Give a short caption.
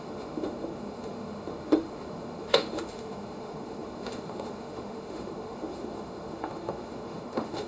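A handful of separate light clicks and taps.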